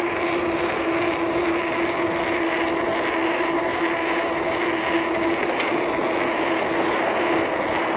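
Mountain bike rolling fast on asphalt: steady wind rush over the handlebar camera with a steady hum from the tyres on the road.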